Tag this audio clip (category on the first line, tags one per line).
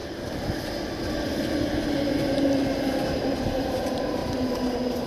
Soundscapes > Urban
recording
tram
Tampere